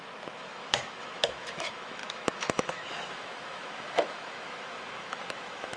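Sharp plastic clicks and snaps as the clip-on back cover of a Samsung Galaxy S Relay 4G phone is pried off by hand. The clicks come in a quick cluster from about a half to two and a half seconds in, with one more click a little later, over a steady low hiss.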